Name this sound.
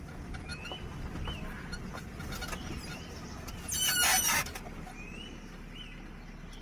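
peacock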